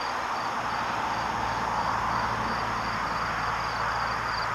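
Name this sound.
crickets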